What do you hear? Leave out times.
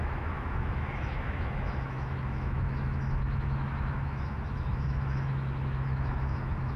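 Diesel multiple unit passing at a distance: a steady low engine drone over the rumble of the train, with faint bird chirps.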